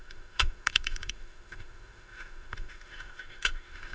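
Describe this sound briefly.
Ice axes striking cold, brittle waterfall ice: a long run of irregular sharp knocks and impacts as the tools swing in one after another, over a steady faint high hum.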